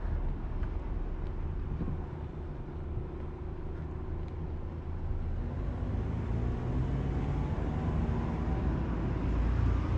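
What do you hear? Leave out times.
Street traffic.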